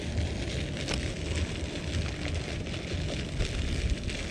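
Spinning rod and reel being cast and retrieved: a sharp click about a second in, then a steady light crackling hiss as the reel is wound.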